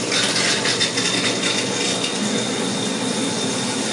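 Shower water running with a steady hiss, under a thin steady high whine from the A4988-driven stepper motor pulling the GT2 timing belt that turns the shower valve; the whine starts about a quarter second in.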